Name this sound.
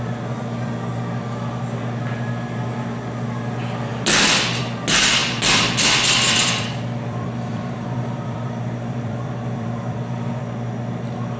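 barbell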